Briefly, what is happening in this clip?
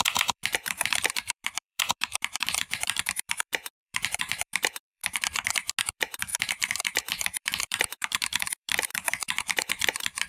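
Fast typing on a computer keyboard: runs of quick key clicks broken by several short pauses.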